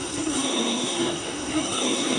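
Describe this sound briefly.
Vacuum cleaner running with its wand nozzle being drawn over a cat's fur.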